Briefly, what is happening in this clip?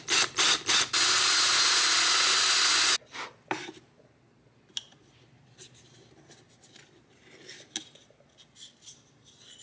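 Cordless drill with a Forstner bit boring a hole in plywood: a run of short pulses.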